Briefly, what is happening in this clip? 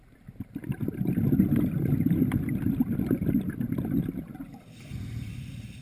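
Scuba diver breathing through a regulator underwater: a short hiss with each inhalation.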